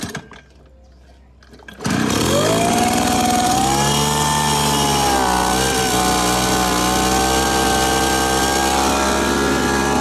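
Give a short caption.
Small two-stroke engine of a backpack blower-spreader being pull-started.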